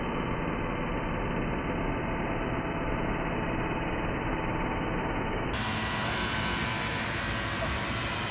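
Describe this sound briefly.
Steady mechanical running hum from the Jeep Cherokee's ABS hydraulic pump, run by a scan-tool-commanded brake bleed to force brake fluid and trapped air out through the open bleeder.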